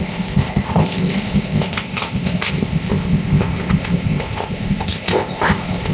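Vinyl record sleeves and paper inserts being handled: scattered scratchy rustles and short clicks and taps, over a steady low pulsing sound in the background.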